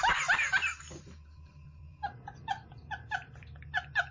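A man laughing hard: rapid, loud bursts of laughter that die down about a second in, then start again about two seconds in as a run of short, high-pitched, squeaky laugh pulses, about four a second.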